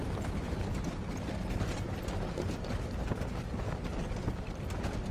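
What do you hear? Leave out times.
Heavy wind buffeting and road rumble on the microphone of a camera mounted on the outside of a moving car.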